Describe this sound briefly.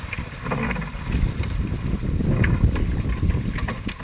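Wind buffeting the camera microphone and water rushing along the hull of a Dufour 45e sailing yacht under way, a steady rough noise that swells and eases, with a few sharp clicks and knocks scattered through it.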